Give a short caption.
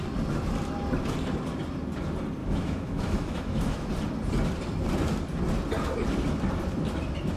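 Tram running along its track, heard from inside the car: a steady rumble and clatter of steel wheels on the rails.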